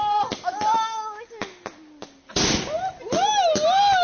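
Home fireworks going off: sharp cracks and a loud bang about two and a half seconds in, with long high whistles that bend up and down.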